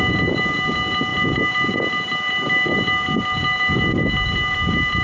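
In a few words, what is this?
level crossing bell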